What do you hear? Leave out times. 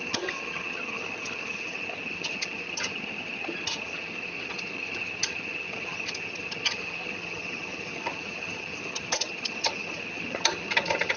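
Small steel parts clicking and clinking in quick, irregular taps as a spacer and spring washers are worked onto a motorcycle floorboard bracket pin with hand tools, in a sped-up stretch.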